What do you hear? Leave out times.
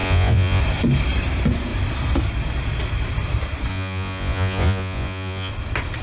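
Metra commuter train running, heard from inside a bilevel gallery car.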